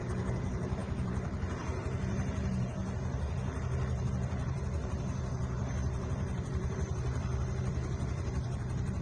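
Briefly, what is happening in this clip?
Ambulance helicopter running on the ground with its turbine engine and rotors turning, a steady even noise with a constant low hum that doesn't change.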